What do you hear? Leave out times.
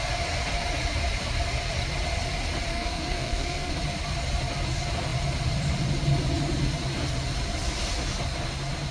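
A small motor running steadily.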